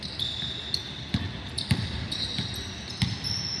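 A basketball bouncing on a hardwood court in a large arena: a few separate, irregular bounces.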